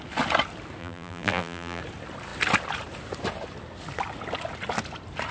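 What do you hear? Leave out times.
Hands digging and scooping through wet mud and shallow muddy water.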